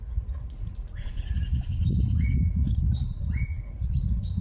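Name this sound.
bird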